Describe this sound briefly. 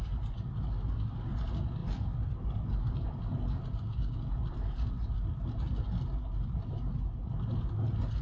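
A car driving at a steady speed on rough, cracked asphalt: a steady low rumble of tyre and road noise, with occasional small knocks from the bumpy surface.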